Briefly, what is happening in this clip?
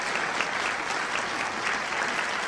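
Audience applauding.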